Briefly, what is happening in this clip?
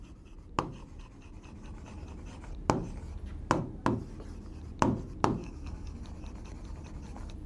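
A pen writing on a board: a dozen or so short, sharp taps and scrapes at uneven intervals as words are written out by hand.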